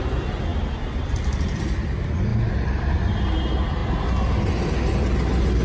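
Steady road-traffic noise from the street, mostly low in pitch, growing a little louder near the end.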